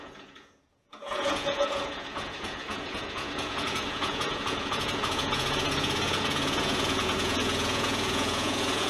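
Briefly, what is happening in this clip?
Briggs & Stratton single-cylinder small engine on a go-kart being pull-started.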